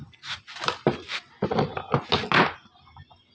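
A run of about eight sharp metal knocks and thunks as a new bushing is knocked into the eye of a Yamaha Vixion's rear suspension link and the link is handled on a concrete floor, the loudest knock near the end of the run.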